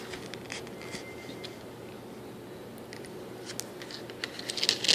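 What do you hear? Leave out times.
Paper pages of a spiral-bound booklet being turned.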